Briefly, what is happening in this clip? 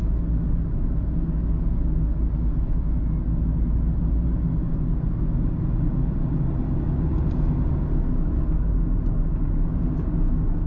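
Mazda Roadster (ND) on the move, heard from the driver's seat: engine running at a fairly steady pitch over a low road rumble.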